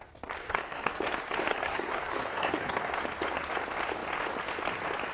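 Audience applauding, many hands clapping. It builds up within the first second, then holds steady.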